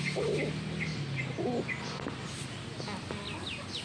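Small birds chirping: rapid, short falling chirps, several a second at first and thinning out, with a couple of brief low calls about a half and one and a half seconds in and a single sharp click near the middle.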